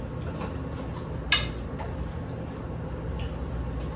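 A single sharp clink of cutlery against a plate about one and a half seconds in, and a fainter tick near the end, over a low steady room hum.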